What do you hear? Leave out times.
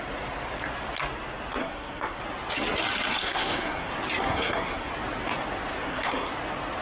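Scattered light clicks and taps from handling around a plastic food container.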